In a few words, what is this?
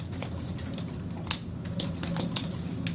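clicking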